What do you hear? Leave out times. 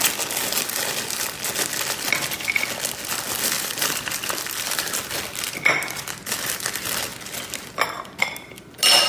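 Plastic zip-top bags of dates crinkling and rustling as they are handled, with a few light clicks.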